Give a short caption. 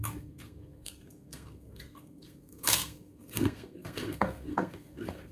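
Close-miked eating: biting and chewing with many small wet clicks.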